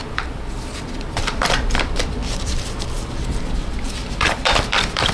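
A tarot deck being shuffled overhand by hand: quick runs of soft card clicks and slaps, with a quieter spell in the middle and a denser run near the end.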